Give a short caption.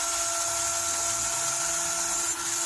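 Onefinity CNC router's spindle running at about 18,000 rpm, with a single-flute upcut spiral O bit cutting 3/8-inch cast acrylic in a steady high whine.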